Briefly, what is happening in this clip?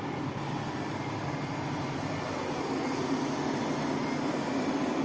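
A vehicle's engine and running noise, steady and unbroken, with a low hum.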